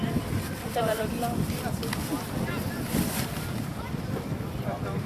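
Wind buffeting the microphone, a steady low rumble, with faint voices talking in the background.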